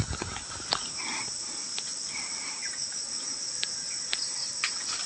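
A steady high-pitched drone of insects, with scattered sharp snaps and rustles from calamansi branches being handled, several in the first second and a few more later.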